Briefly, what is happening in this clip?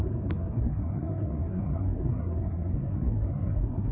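Steady low road and engine rumble of a moving car, heard from inside the cabin.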